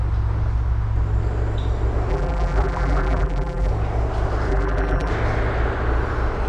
This is another recording of the building work going on across the river from me, completion is due to be Autumn 2019, I will have been driven insane by then...Sony M10 Boundary Array.